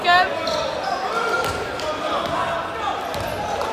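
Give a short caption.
Basketball game in a gymnasium: a ball bouncing on the hardwood court among scattered impacts and short squeals, over steady crowd chatter.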